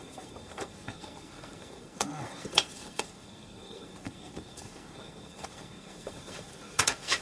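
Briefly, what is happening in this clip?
Light, scattered knocks and taps of hardwood boards being handled and set against one another during a dry fit of biscuit-jointed mitres.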